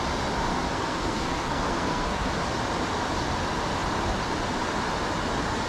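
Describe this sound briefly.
Steady, even background noise with a faint high hum running through it and no distinct events.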